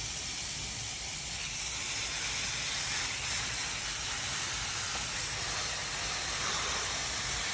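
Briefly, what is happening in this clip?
Garden hose spray nozzle spraying a steady stream of water onto the soil and stems at the base of the plants: an even, continuous hiss.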